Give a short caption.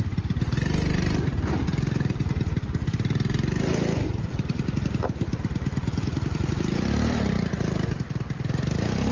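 Engine of a David 995 farm tractor running hard under load as it hauls its trailer over rough ground.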